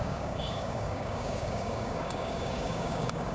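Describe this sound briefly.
Tornado wood turbo stove burning with its electric blower running: a steady rushing roar of forced air and flame.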